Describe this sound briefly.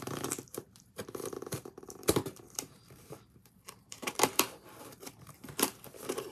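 Scissors cutting open the top of a cardboard shipping box.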